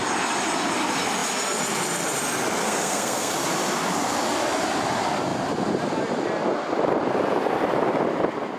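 Jet engines of a Boeing 737 Next Generation (CFM56-7B turbofans) passing low overhead on final approach, loud and steady, with a high whine and other tones that slide down in pitch as the airliner goes by.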